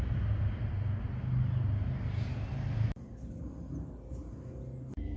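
Outdoor background noise with a steady low rumble. It cuts off abruptly about three seconds in to a quieter ambience, and a low rumble returns about five seconds in.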